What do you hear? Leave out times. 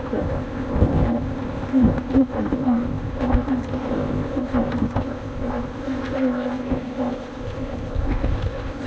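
A mass of agitated honeybees from a defensive colony buzzing loudly around the beekeeper. It is one steady hum that swells and eases but never stops, the sound of bees attacking and stinging.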